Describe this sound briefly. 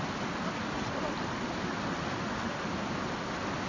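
Steady rush of a shallow river flowing over stones.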